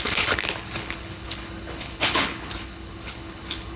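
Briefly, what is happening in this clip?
Thin plastic zip-lock bag crinkling and rustling as hands work it open.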